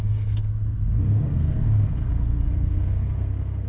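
A pickup truck's engine and road noise heard from inside the cab while driving, a steady low rumble. About a second in the engine note shifts and climbs slightly as the truck picks up speed, and the sound eases off near the end.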